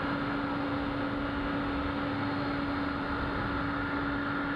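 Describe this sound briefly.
USAF VC-32A (Boeing 757) jet running on the stand: a loud, steady hum with a high whine above it, unchanging throughout.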